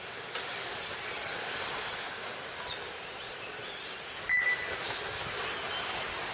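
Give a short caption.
Electric radio-controlled touring cars racing on a tarmac track: a thin, high motor whine that rises and falls in pitch as they speed up and slow for corners, over a steady hiss.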